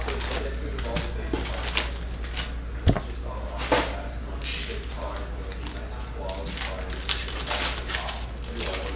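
Hands handling a trading-card hobby box and its packs: packs pulled out of the cardboard box and a foil card pack torn open, making rustling, crinkling and clicking sounds, with a sharp knock about two and a half seconds in.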